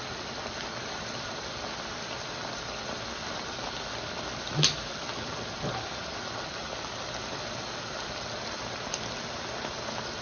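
Shrimp simmering in butter-garlic sauce in a wide pan over a gas burner: a steady bubbling sizzle, with one sharp click about four and a half seconds in.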